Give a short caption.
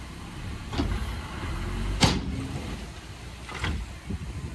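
Heavy diesel earthmoving machinery running with a steady low rumble, broken by three sharp metallic clanks.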